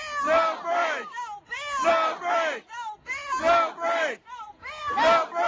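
A woman shouting a rhythmic protest chant with a crowd, the same short phrase repeated about every second and a half.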